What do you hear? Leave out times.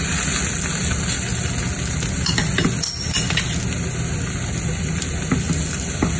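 Thin green-onion crepe batter sizzling in a hot nonstick frying pan, a steady hiss.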